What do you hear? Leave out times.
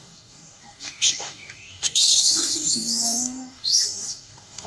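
Baby macaque crying with high-pitched squeals: a few short ones.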